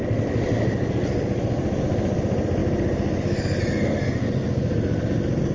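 Go-kart's small petrol engine running steadily and loudly at even revs, heard from the driver's seat.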